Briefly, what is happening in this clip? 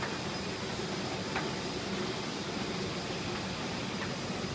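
1986 Miller TP 104-4C four-colour sheetfed offset printing press running: a steady mechanical hum and hiss with scattered light clicks.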